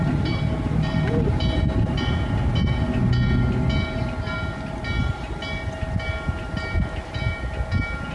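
Steam locomotive bell on N&W 611, a J-class 4-8-4, ringing steadily at about two strokes a second as the engine approaches slowly, over a low rumble from the train.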